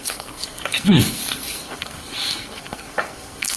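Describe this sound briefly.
A person biting and chewing a soft white-bread sandwich close to the microphone, with faint wet mouth sounds.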